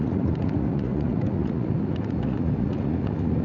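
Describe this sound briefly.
Cabin noise of an Airbus A330-300 in its initial climb after takeoff, heard inside the cabin. It is a loud, steady rush of its Rolls-Royce Trent 700 engines and of the air streaming past the fuselage.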